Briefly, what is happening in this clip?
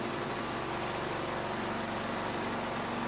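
Briggs & Stratton Quantum single-cylinder four-stroke lawn mower engine running steadily on carburettor cleaner sprayed into the intake vent.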